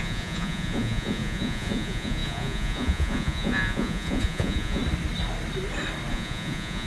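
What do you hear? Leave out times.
Computer keyboard typing: scattered short key taps over a steady low rumble with a faint high-pitched whine.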